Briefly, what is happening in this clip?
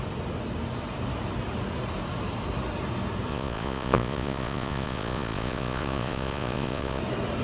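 Steady supermarket background: a low hum and hiss with no voices standing out.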